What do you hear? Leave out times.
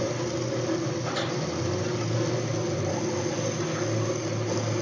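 Steady hum of workshop machinery running.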